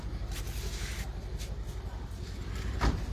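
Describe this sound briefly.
Power soft top of a Mercedes-AMG C-Class cabriolet folding open.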